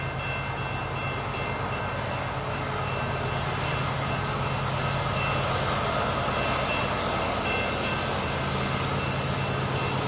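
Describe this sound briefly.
Canadian Pacific freight train approaching behind its diesel locomotives: a low engine drone grows steadily louder.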